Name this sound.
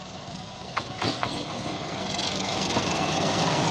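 train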